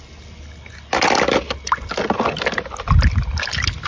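Water splashing and sloshing in a tub as a hand swishes a toy car through it, in irregular splashes starting about a second in.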